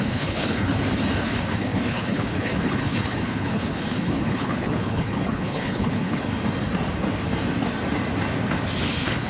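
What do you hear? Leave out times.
Double-stack intermodal train's loaded well cars rolling past: a steady, heavy rumble and rattle of steel wheels on rail.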